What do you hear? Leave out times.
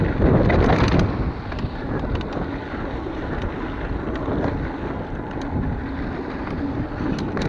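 Wind rushing over the microphone of a mountain biker's camera on a fast dirt-trail descent, mixed with tyre noise on loose dirt and frequent clicks and rattles from the bike.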